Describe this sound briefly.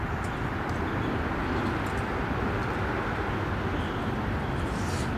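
Wood-burning camp stove fire with flames jetting from a crushed beer can of cotton cloth set on it, a steady rushing noise with a few faint crackles. The flames are the gas driven out of the cloth as it chars into char cloth.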